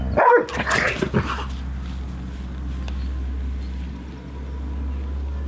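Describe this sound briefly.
A dog barking.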